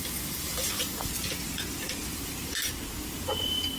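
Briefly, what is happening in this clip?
A metal ladle stirring onions, green chillies and turmeric in a pressure cooker pot, scraping and clinking against the pot's sides at irregular moments.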